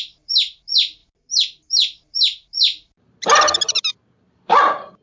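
A small bird chirping: a run of about eight short, high, falling chirps, evenly spaced, followed by two louder, rough, rasping animal calls a little past halfway.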